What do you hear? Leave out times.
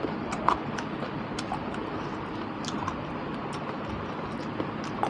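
Close-miked chewing and mouth sounds of a person eating rice and curry by hand: irregular small clicks and smacks of lips and fingers over a steady background hiss and faint hum.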